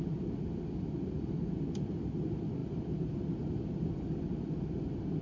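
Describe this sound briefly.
Steady airliner cabin noise from a window seat of an Airbus A320-family jet in flight: a constant deep rumble of engines and airflow that does not change.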